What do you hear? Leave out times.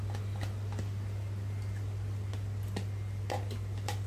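Plastic spoon tapping and scraping against a clear plastic food container while eating, in irregular light clicks.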